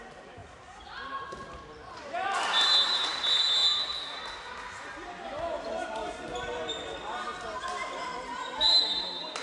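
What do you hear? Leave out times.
Handball match play in a sports hall: the ball bouncing on the court floor amid voices of players and spectators calling out, echoing in the large hall.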